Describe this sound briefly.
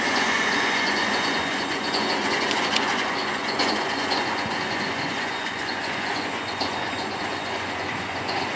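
Freight train wagons rolling past, their wheels clicking steadily over the rail joints.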